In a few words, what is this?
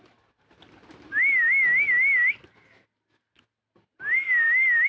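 whistling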